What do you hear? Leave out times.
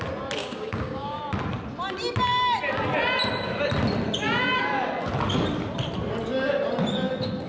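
A basketball dribbling on a hardwood gym court during play, with repeated sharp bounces, sneakers squeaking on the floor and players' voices in the large hall.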